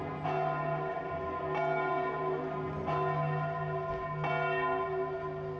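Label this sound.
church bell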